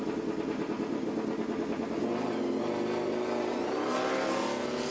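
MotoGP racing motorcycle engine running at high revs, with the pitch climbing from about four seconds in as it accelerates.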